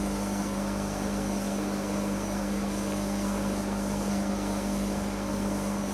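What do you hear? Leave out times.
Steady hum of aquarium equipment running, with a constant low tone and fainter higher tones above it that do not change.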